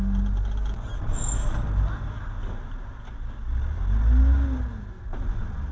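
Low engine and road rumble inside a moving car's cabin, picked up by a dashcam. A steady pitched hum fades out about half a second in, and a short hum that rises and falls comes about four seconds in.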